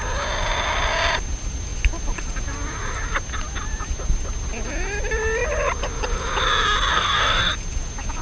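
Flock of domestic hens clucking close by, with a couple of longer, harsher calls mixed in.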